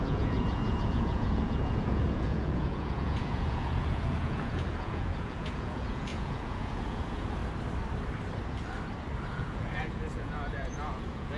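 Busy city street ambience: passing car traffic over a steady low rumble, a little louder in the first half, with faint voices of passersby.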